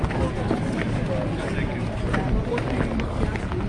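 Indistinct voices of people talking in the background, with light footsteps on grass and scattered soft knocks.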